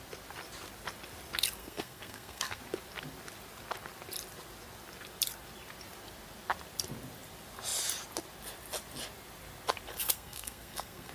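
Close-miked chewing of a mouthful of stir-fried rumpum instant noodles, with many short, sharp mouth clicks scattered throughout.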